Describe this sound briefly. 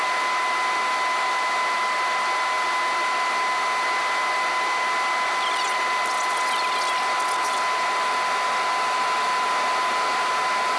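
Steady in-flight cabin noise of a Cessna 208 Caravan's PT6A turboprop engine and propeller: an even hiss with a constant high whine running through it.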